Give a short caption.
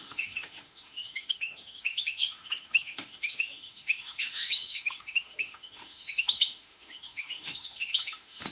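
European goldfinches twittering and chattering in a dense, continuous run of quick high chirps and trills, a group chorus of the kind kept to prompt caged goldfinches to sing.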